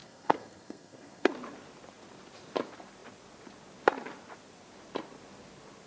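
Tennis rally: rackets striking the ball in turn, five sharp hits about a second apart, with fainter ticks between them.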